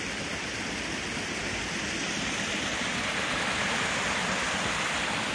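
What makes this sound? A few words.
stream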